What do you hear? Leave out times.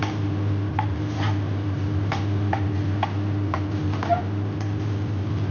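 Spatula clicking and scraping against a nonstick wok as fried rice with corn is stir-fried and tossed, in irregular taps over a steady low hum.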